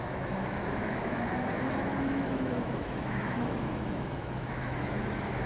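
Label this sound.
vehicle engine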